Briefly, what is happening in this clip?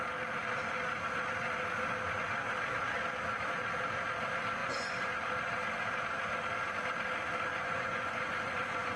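CNC milling machine spindle running steadily at about 1000 rpm while a simple program moves the cutter and table.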